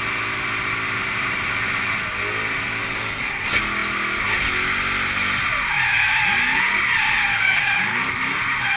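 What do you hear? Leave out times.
Ford Mustang GT's 4.6-litre V8 revving up and down hard, with tyres squealing in several long stretches as the car drifts, heard from inside the cabin.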